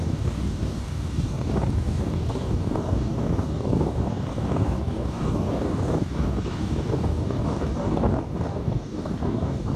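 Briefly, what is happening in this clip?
The four radial piston engines of a B-17 Flying Fortress running loud and steady while the bomber taxis.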